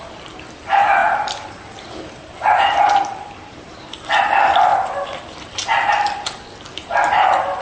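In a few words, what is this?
dog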